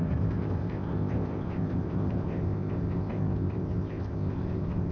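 Airliner cabin ambience: a steady low rumble of the aircraft, with faint passenger chatter.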